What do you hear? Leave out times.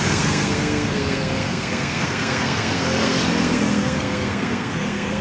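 Heavy diesel trucks passing on a city road amid general traffic: engine drone and tyre noise.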